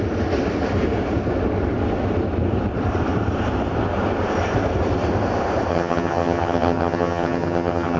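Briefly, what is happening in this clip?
Passenger train running at speed, heard from aboard.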